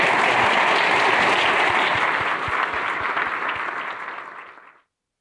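Audience applauding, the clapping slowly fading and then cutting off abruptly about four and a half seconds in.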